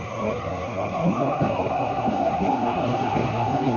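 JR West 521 series electric train accelerating away from a station stop: the traction motor whine rises slowly in pitch, and from about a second in the wheels start clattering over the rail joints in a rhythm.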